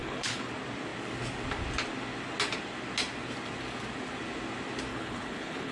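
Sharp metal clicks of a wrench on a Ford 8.8 differential's bearing cap bolts: four louder ones in the first three and a half seconds and a fainter one later, over a steady background hum.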